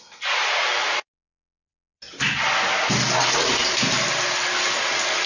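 Shower water running steadily, cut off to dead silence for about a second soon after the start, then running on again.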